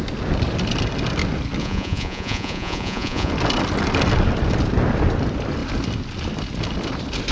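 Mountain bike riding down a dirt trail: wind buffeting the microphone over a steady rumble of tyres on dirt and leaves, with frequent small clicks and rattles from the bike over the bumps.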